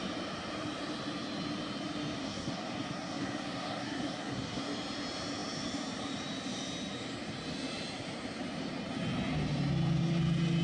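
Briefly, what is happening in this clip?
Blue Angels fighter jets' turbine engines starting on the flight line: a steady jet whine with high whistling tones slowly rising in pitch.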